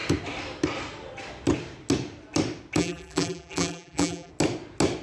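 Hammer driving a thin nail through a wooden edge strip into a particleboard panel: two light setting taps, then steady sharp blows about two to three a second.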